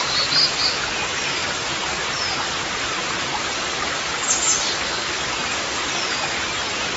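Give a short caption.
Forest ambience: a steady rushing background with small birds chirping at intervals.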